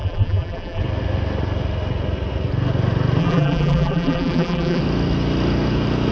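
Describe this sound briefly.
Motorcycle engine running as the bike rides along, its note rising and falling with the throttle.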